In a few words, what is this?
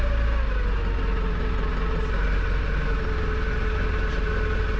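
tractor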